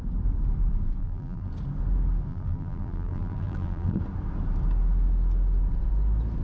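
Car driving on the road: a steady low rumble of engine and tyres, which grows a little louder a little past the middle.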